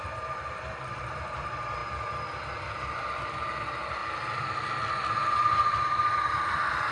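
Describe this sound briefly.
Model train running on a layout.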